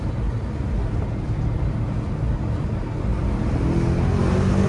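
BMW M5 F90's twin-turbo 4.4-litre V8, fitted with catless downpipes and an aftermarket air intake, heard from inside the cabin. It runs steadily under way, then about three and a half seconds in the car accelerates, with the engine note rising in pitch and growing louder.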